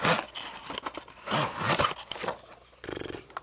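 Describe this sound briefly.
A cardboard retail box being wrenched and torn open by hand: irregular scraping, rustling and crackling.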